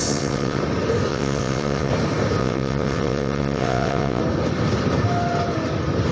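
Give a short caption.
Passenger train running at speed, heard from an open coach doorway: a steady rumble and clatter of wheels on rails mixed with rushing air.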